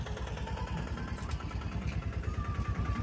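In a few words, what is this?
engine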